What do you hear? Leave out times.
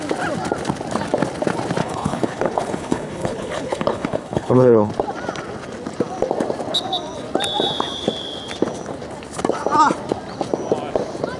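Outdoor youth soccer match sound: frequent short knocks and thumps.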